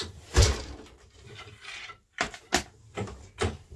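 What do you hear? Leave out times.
Wooden 8-shaft loom being worked.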